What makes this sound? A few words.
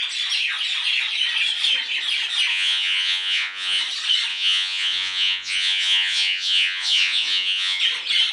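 birds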